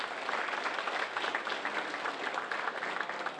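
Audience applauding, many hands clapping steadily, tailing off near the end.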